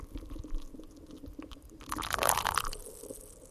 Soundscapes > Indoors
Pouring Coffee from Italian Moka into a Cup
The sound of pouring coffee from a Bialetti Moka into a cup
bar, breakfast, field-recording, Pouring, Bialetti, italy, coffee, moka, machine, espresso, cup